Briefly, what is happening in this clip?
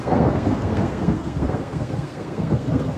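Rain falling with low rumbles of thunder.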